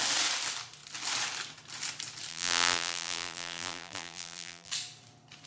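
Plastic wrapping crinkling and rustling as it is handled, in several loud bursts over the first four seconds, then a few light clicks as it dies down.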